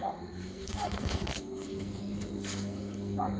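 Handling clicks and knocks on a phone as it is turned around, clustered about a second in, over a faint low steady hum and a few faint short chirps.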